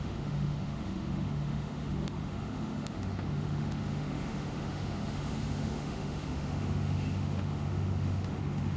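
Boat engine running with a steady low drone, and a couple of faint clicks about two and three seconds in.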